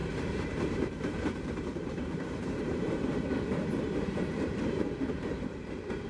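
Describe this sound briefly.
Freight train of loaded open hopper cars rolling past close by: a steady heavy rumble with the clickety-clack of steel wheels over the rail joints.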